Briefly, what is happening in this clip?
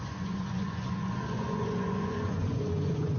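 Fountain water splashing steadily into a pond, under a low rumble that grows gradually louder, with a few faint held tones.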